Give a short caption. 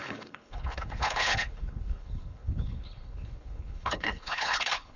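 Light clinks and knocks as a food container is handled at an open microwave.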